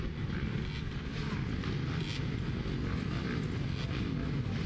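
A field of motocross bikes running together at the start gate, their engines blending into a loud, steady drone.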